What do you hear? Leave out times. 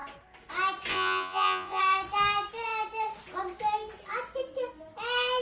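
A young child singing in a high voice, a string of held notes with short breaks.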